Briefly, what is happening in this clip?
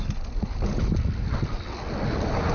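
Wind rushing over the microphone of a Scott Genius mountain bike rolling fast down a dirt trail, with tyre noise on the loose dirt and the bike rattling and knocking over bumps.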